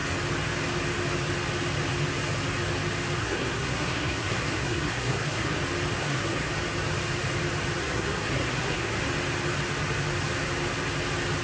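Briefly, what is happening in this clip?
Heavy diesel road-work machinery running steadily at a constant speed: a continuous low hum with a couple of steady tones above it, unchanged throughout.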